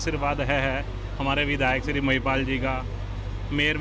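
A man speaking into a microphone, with a short pause about a second in, over a steady low hum.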